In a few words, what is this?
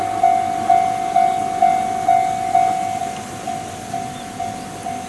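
crossing bell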